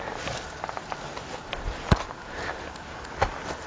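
Footsteps and light knocks on a forest path, with scattered clicks and one sharp click about two seconds in.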